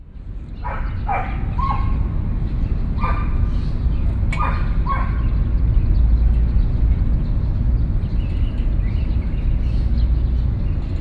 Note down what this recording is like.
Noon in the park, Hot weather, Birds